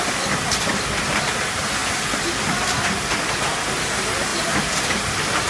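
Factory packaging line with a delta robot running: a steady machinery hiss with irregular light clicks.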